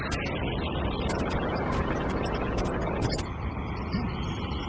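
Rocket engine at full thrust during a launch ascent: a loud, dense, deep rumble, overlaid by many sharp rattling clicks.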